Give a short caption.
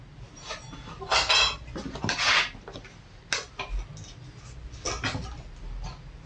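Steel tire irons clinking and scraping against a spoked dirt bike rim as the tire bead is levered on, in irregular bursts of sharp metallic clinks with short pauses between.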